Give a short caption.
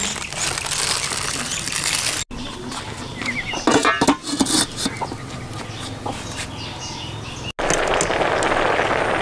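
Split mung beans rustling as they are poured into a metal pot, with faint bird chirps.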